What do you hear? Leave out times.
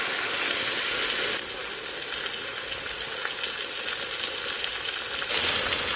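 Steaks sizzling loudly and steadily in a hot frying pan on a propane camp stove.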